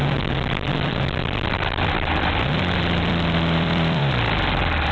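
Dirt bike engine running under a loud rushing noise; about halfway through it revs up, holds briefly, then drops back toward a low steady idle near the end.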